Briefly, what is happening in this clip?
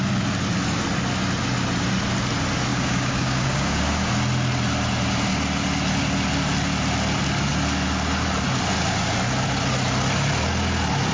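Off-road vehicle engine running at low revs, its pitch stepping up and down now and then, over a steady rush of noise.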